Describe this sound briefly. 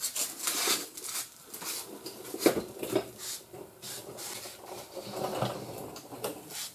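Handling noise from a handheld camera being moved about.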